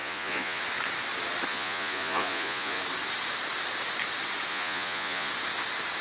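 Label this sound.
background noise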